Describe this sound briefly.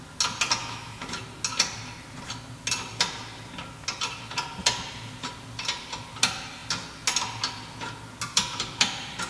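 Ratcheting spanner clicking in short, uneven runs as a rear brake caliper bolt is unscrewed.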